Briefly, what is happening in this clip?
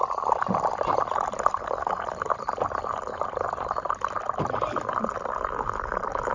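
Boiled coffee poured from a kettle in a thin, steady stream into an enamel camping mug.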